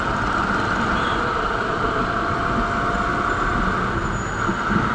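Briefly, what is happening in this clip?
Motorcycle riding through busy city traffic: a steady rush of wind and road noise.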